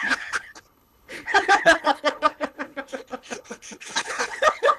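Loud laughter: a short outburst, then after a brief pause a long run of rapid, pulsing laughs.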